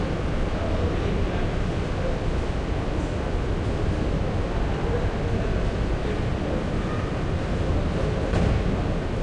Marseille Street
City, Marseille, Street